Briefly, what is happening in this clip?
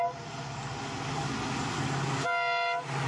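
EMD WDP4D diesel locomotive approaching, its engine humming and growing louder.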